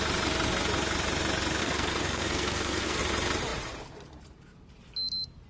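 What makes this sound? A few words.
diesel engine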